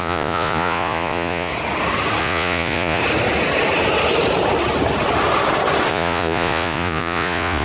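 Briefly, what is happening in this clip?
City street traffic: cars passing and engines running.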